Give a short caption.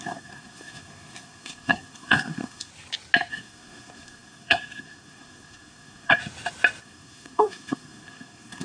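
About a dozen sharp knocks and taps at an irregular pace.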